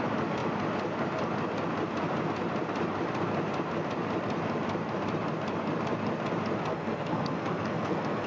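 Two-colour single-lane napkin making machine running at production speed, a steady mechanical clatter of its printing and embossing rollers with a fast, regular ticking over it.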